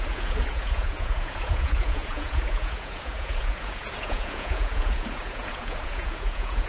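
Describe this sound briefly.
River current flowing steadily past the bank.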